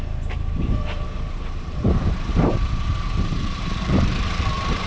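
2004 VW Golf's 2.0-litre four-cylinder engine idling with the A/C compressor switched off, running on a newly fitted accessory belt with no belt squeal. A thin steady whine grows louder near the end, and a few dull thumps come in the middle.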